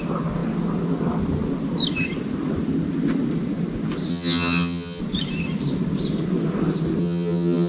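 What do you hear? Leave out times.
Small songbirds giving short, high chirps over a faint, steady low rumble. About eight chirps come scattered through, several falling in pitch.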